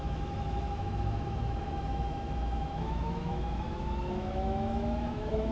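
Keikyu N1000 series train's Siemens GTO VVVF inverter and traction motors pulling away: a steady whine gives way, about halfway through, to a staircase of rising stepped tones, the 'doremifa' scale, over the low rumble of the wheels on the rails.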